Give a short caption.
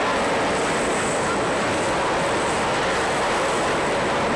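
Four CFM56 jet engines of an Airbus A340-300 airliner running as it rolls along the runway: a loud, steady jet noise.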